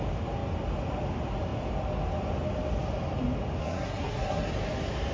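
Steady low machinery rumble with a faint steady hum over it, unchanging throughout.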